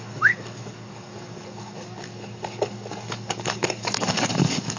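Close scuffling and sharp clicks that grow busier from about halfway, as a Newfoundland puppy moves right up against the camera. A short rising chirp comes near the start.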